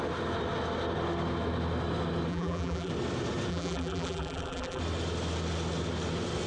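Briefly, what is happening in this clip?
Toro Groundsmaster 7210 zero-turn ride-on mower running steadily, heard from the operator's position: a constant engine drone over broad machine noise.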